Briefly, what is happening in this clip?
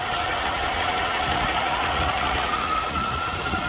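Emergency vehicle siren sounding over a heavy engine rumble.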